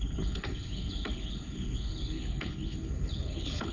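Insects, crickets, droning at a steady high pitch, with a few sharp clicks scattered through and a low rumble underneath.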